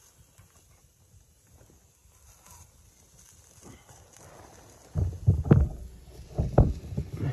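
A quick run of low thumps and knocks in the last three seconds, over a faint steady hiss.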